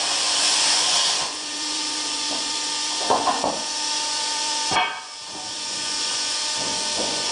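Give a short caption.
Plasma cutter cutting steel.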